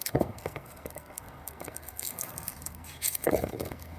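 Dry, papery shallot skins crackling and tearing as they are peeled off with a small knife, in scattered small clicks. A louder knock and rustle comes near the end as a hand goes into a plastic bowl.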